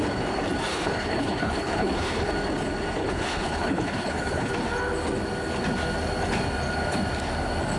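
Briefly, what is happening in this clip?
Reading & Northern GP39RN diesel locomotives passing at close range: engines running and wheels rolling over the rails, with a steady high-pitched wheel squeal on the curve.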